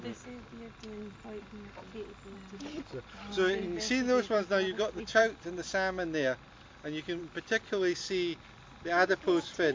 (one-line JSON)
{"title": "Volunteer Park, Hawick, Scottish Borders, UK - Fish ID, River Teviot", "date": "2013-06-13 13:31:00", "description": "Biologist teaches families how to identify fish in the River Teviot in Hawick, Scottish Borders. How do you tell trout from salmon? Ron Campbell from the Tweed Foundation puts the children on the spot. Sound of generator in background.", "latitude": "55.42", "longitude": "-2.80", "altitude": "109", "timezone": "Europe/London"}